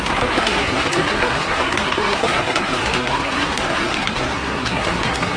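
Steady rain falling: a constant hiss with many small drop impacts ticking through it.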